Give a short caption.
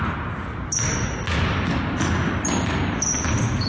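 Basketball dribbled hard on a hardwood gym floor.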